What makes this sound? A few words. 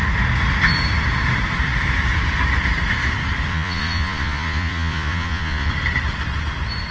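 freight train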